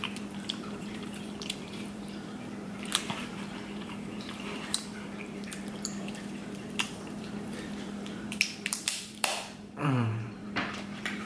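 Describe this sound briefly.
Close-up wet eating sounds of snow crab legs in Cajun garlic-butter sauce: chewing, lip smacking and sucking meat from the shells, with sharp clicks of shell being cracked and pulled apart. A steady low hum runs underneath.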